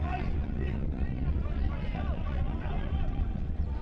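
Wind buffeting the camera microphone with a heavy low rumble, under players' voices shouting and calling out during a football match.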